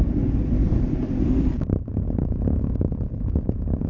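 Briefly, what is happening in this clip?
Wind rushing over the microphone of a road bike's handlebar-mounted action camera.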